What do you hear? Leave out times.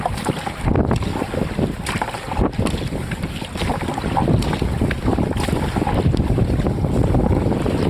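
Strong wind buffeting the microphone while a sea kayak is paddled.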